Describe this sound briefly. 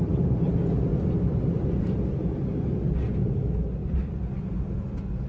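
Airliner cabin noise while rolling on the runway after landing: a steady low rumble of the jet engines and the wheels on the pavement.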